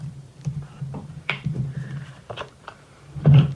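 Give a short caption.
Paper and scissors being handled on a craft mat.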